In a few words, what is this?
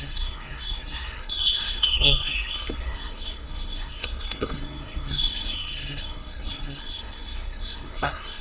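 songbird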